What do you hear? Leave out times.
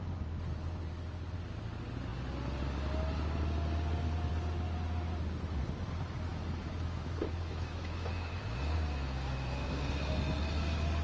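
Motorcycle riding in town traffic: engine running under wind noise on the microphone, the engine note stepping up and down a few times as it speeds up and slows.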